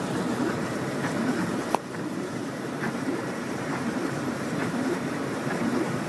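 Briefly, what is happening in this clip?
Steady road and tyre noise of a car on a wet highway, heard from inside the car.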